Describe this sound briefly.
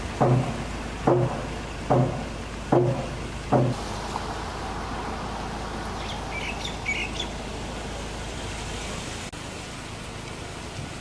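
Steady outdoor background noise with a low hum, tagged as road traffic.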